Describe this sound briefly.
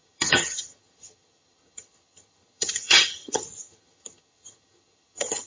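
Small cardboard box handled and its sealing tape opened, giving several short bursts of tearing and scraping with pauses between.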